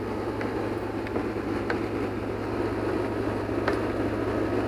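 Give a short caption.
A steady rushing hum runs throughout, with a few light clicks from wiring and connectors being handled by hand.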